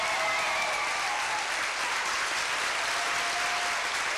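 Audience applauding steadily, with a voice or two calling out over it near the start.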